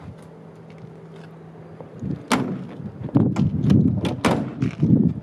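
The door of a 1938 Buick Special convertible being swung shut, heard as a cluster of sharp knocks, clicks and low thuds through the second half, after a couple of quiet seconds.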